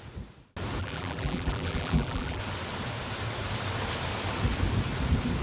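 Heavy tropical rain pouring onto open swamp water and the boat: a dense, steady hiss with irregular low rumbling underneath. It cuts in suddenly just under half a second in, after a brief silence.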